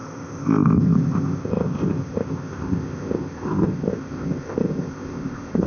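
Domestic cat purring in uneven pulses as its tail is played with.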